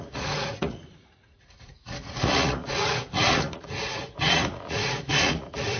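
Tenon saw cutting through a block of wood held in a vise, in steady, unhurried rasping strokes about two a second, with a pause of about a second near the start. The saw is left to do the work rather than forced through the cut.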